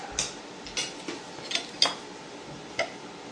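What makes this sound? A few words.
cutlery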